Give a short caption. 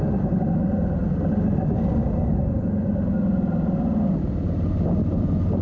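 Motorcycle engines running on a dirt track.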